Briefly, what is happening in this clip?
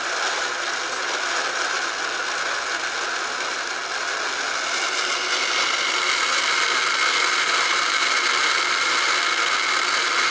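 Switch-adapted battery toy's motor and gears whirring steadily, set going by a press of a big-button accessibility switch.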